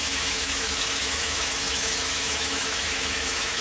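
Stir-fried goat heart strips sizzling steadily in a hot frying pan as the reserved boiling liquid goes in and heats up.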